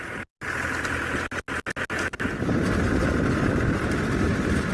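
Safari vehicle's engine running as it drives, a steady low noise. The sound cuts out briefly a few times in the first two and a half seconds before the engine noise settles in.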